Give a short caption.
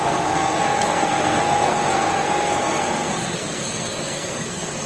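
Chinese CO2 laser cutter running as it cuts puzzle shapes through card: a steady machine drone with a strong steady whine.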